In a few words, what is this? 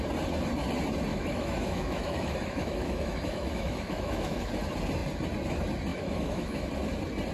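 freight train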